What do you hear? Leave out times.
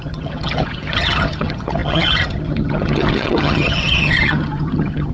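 Wind and water lapping around a small skiff while a hooked fish splashes at the surface, with scattered small clicks.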